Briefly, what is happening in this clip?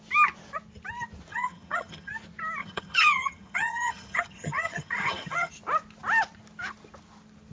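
Newborn chocolate Labrador retriever puppy whimpering and squeaking: a few isolated squeaks.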